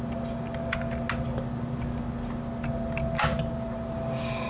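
Scattered light clicks of a computer keyboard and mouse, a few taps with one louder click nearly three and a half seconds in, over a faint steady hum.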